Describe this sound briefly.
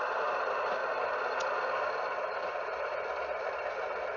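Model Class 25 diesel locomotive's DCC sound decoder playing the engine of a Class 25 running steadily under way, heard through the model's small speaker, with little bass.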